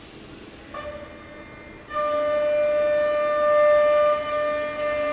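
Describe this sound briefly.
High-speed milling spindle of a Boschert CNC punching machine cutting 90° V-grooves into an aluminium–plastic composite panel: a steady, high whine while the cutter is in the material.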